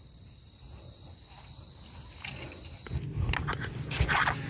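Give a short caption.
An insect trills steadily at a high pitch.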